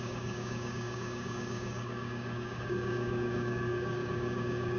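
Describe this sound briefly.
Electric potter's wheel motor running with a steady hum while a metal trimming tool scrapes shavings off the turning leather-hard porcelain.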